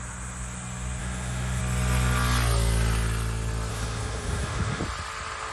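A SYM Symphony ST 125 scooter's single-cylinder four-stroke engine passes by at speed. Its steady, very quiet hum swells to its loudest about two and a half seconds in, with a short rush of wind and tyre noise. The note then drops slightly in pitch and fades as the scooter rides away.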